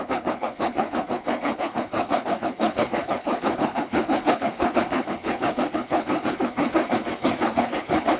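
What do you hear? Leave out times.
Southern Railway S15 4-6-0 steam locomotive No. 847 working hard up a gradient with a passenger train.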